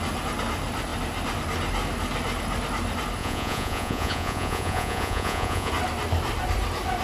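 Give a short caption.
Motorized treadmill running steadily, its motor and belt whirring under a small dog's walking feet, with the dog panting. A couple of light taps come late on.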